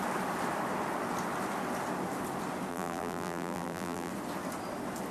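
Steady rain shower: a continuous hiss of rainfall with scattered sharp ticks of individual drops striking a surface.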